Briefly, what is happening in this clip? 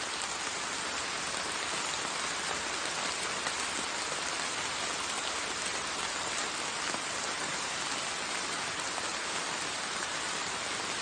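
Steady rain falling on wet paving stones and garden plants, an even hiss with no let-up.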